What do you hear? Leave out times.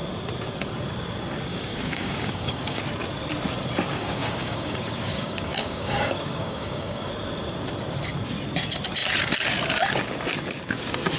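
Steady high-pitched insect chorus, several unbroken tones held throughout.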